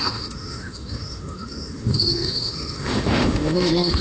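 Insects, likely crickets, chirping in a steady high pulsing trill. A short, loud rush of noise breaks in about three seconds in.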